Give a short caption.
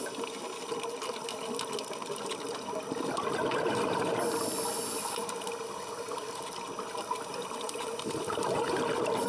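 Scuba diver's regulator breathing underwater.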